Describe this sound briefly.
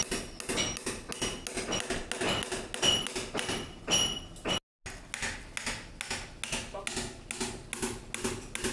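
Claw hammer driving nails through a wooden scaffold upright into a concrete-block wall, each blow a sharp metallic ring. A few scattered blows come first.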